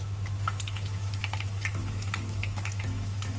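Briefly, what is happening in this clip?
Batter-coated chicken drumsticks deep-frying in hot oil, a dense scatter of crackling pops over a steady sizzle.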